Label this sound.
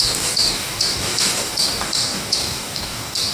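ticking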